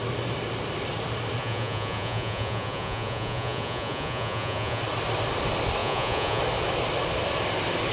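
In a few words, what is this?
jet engine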